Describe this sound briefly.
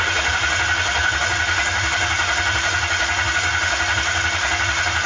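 A motor running steadily with a low pulsing note while the 6.0 Powerstroke's high-pressure oil system is primed.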